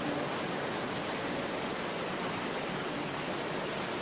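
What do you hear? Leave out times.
Waterfall: a loud, steady rush of white water falling and churning, even and unbroken throughout.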